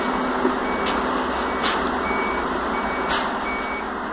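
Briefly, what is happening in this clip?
Steady outdoor street noise.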